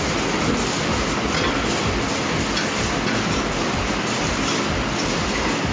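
Porsche Cayenne front brake caliper handled by hand and fitted back over the brake rotor: a few light metallic clicks and knocks, spaced a second or more apart, over a steady hiss.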